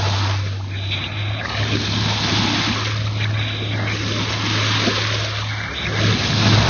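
Small waves washing in on a sandy beach, the surf's hiss swelling and easing every couple of seconds and loudest near the end, over a steady low hum.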